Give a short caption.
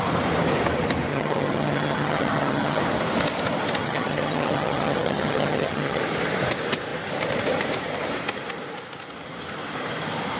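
5-inch gauge Simplex 0-6-0 miniature steam locomotive running along the track with a driver aboard: a steady rumble and clatter of its wheels on the rails.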